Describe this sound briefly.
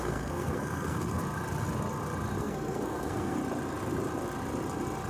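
Oreck Orbiter orbital floor machine running steadily, its pad scrubbing carpeted stair treads with a constant motor hum.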